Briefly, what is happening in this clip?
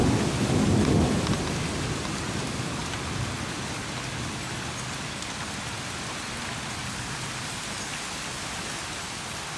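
Thunderstorm: steady rain hiss.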